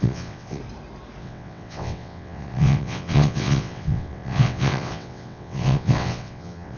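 A kitchen knife sawing cuts into a whole fish's skin against a plastic cutting board, scoring it. It comes in four bouts of short strokes, starting about three seconds in.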